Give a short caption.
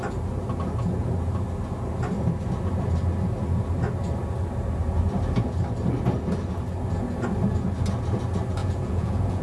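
Czech Railways class 854 diesel railcar running along the line, heard from the driver's cab: a steady low rumble of engine and wheels on rail.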